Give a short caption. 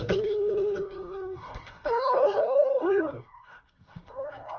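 Dogs howling in long, drawn-out notes that bend in pitch, two voices overlapping at times.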